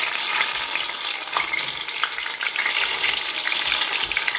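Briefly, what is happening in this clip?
Battered banana fritters deep-frying in hot oil in a saucepan, a steady crackling sizzle.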